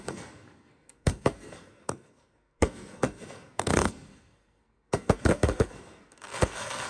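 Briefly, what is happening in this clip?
Consumer aerial fireworks firing.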